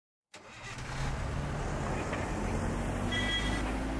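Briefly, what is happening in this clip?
A motor vehicle's engine starting up suddenly and running loudly, its low pitch slowly climbing.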